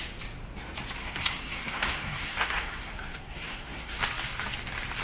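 Newspaper rustling and crinkling as a sheet holding a pile of dry crumbled noodles is lifted and folded, with the dry pieces shifting and crackling on the paper in irregular clicks.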